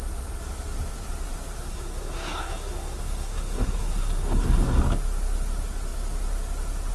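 Steady low hum inside a 2010 Toyota Camry's cabin as it sits stopped in the rain, with a short faint whine about two seconds in. About two-thirds of the way through, the windshield wipers make one brief swishing sweep across the wet glass, the loudest sound here.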